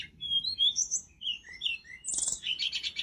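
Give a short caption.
Hill blue flycatcher (tledekan gunung) singing continuously: a varied run of quick, high whistled phrases and rapid trills with short pauses between them.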